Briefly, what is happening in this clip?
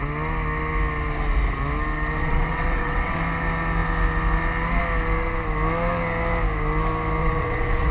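A vehicle engine running steadily under a low rumble.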